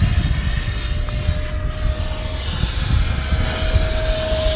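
Electric ducted fan of a small RC model jet heard in flight at a distance: a thin, steady whine that grows stronger about halfway through, over a low rumbling noise. The fan is running underpowered, which the pilot puts down to snow it ingested and a dirty intake.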